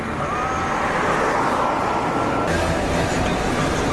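A car driving through city traffic, heard from inside the car: steady road and engine noise.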